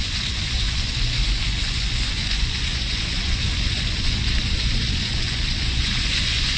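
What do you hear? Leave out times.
Fountain jets of a mirror-pool fountain spraying and splashing onto the shallow water, a steady hiss with a low rumble underneath.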